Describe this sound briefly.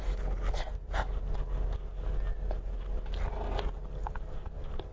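Close-miked biting and chewing of toasted baguette slices brushed with egg, filled with taro paste and wrapped in bacon: many short, sharp crisp clicks over chewing. A steady low hum runs underneath.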